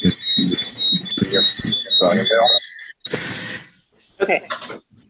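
Video-call audio feedback: thin high-pitched ringing tones over garbled, echoing speech, which cut off about three seconds in, followed by a short burst of hiss. The echo comes from an unmuted second device in the same meeting room.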